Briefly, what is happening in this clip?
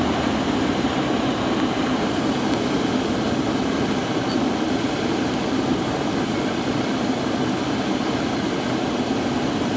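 Cessna 172's engine and propeller running steadily, heard inside the cockpit, as the plane descends on final approach to land.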